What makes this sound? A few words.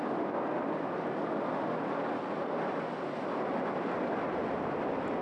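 jet engine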